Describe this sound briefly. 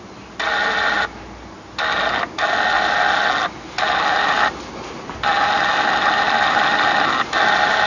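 Camcorder lens motor whirring in repeated bursts as the lens zooms and refocuses, picked up by the built-in microphone.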